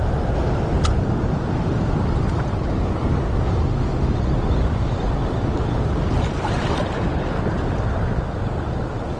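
Wind rumbling steadily on the microphone over rough sea waves washing, with one light click about a second in.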